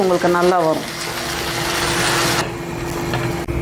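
Chopped tomatoes and dried red chillies sizzling in a nonstick kadai. About two and a half seconds in, the hissing sizzle suddenly turns dull and muffled as the pan is covered with a glass lid, followed by a couple of light clicks.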